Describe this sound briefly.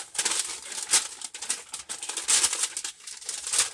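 Large fold-out paper instruction sheet being unfolded and shaken out by hand: irregular paper rustling and crackling, with several sharp crinkles.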